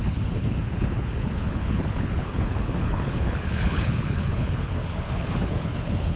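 Wind buffeting the microphone as a steady low rumble over continuous road-traffic noise, with a faint brief whine about halfway through.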